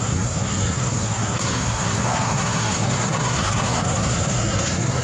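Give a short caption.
Steady low engine hum of a motor vehicle running in the background.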